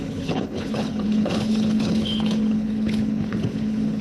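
Hyundai hydraulic excavator's diesel engine running, a steady hum that drops slightly in pitch and grows louder about a second in, as the boom and bucket move. Scattered sharp knocks and cracks come from the bucket working among soil and cut branches.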